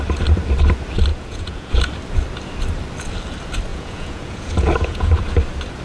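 Footsteps crunching irregularly on gravel and dry leaf litter, with low thuds from each footfall and the rustle of gear carried by the walker.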